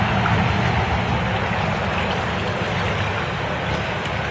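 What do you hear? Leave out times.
A steady low hum and rushing background noise.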